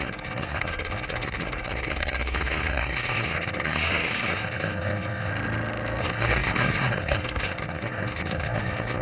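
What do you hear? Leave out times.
Motorcycle engine idling steadily.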